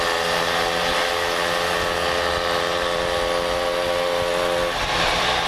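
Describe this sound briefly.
Mobylette moped's small two-stroke engine running under way.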